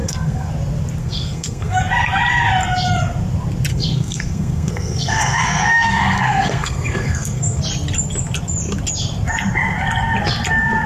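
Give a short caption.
Roosters crowing in the distance.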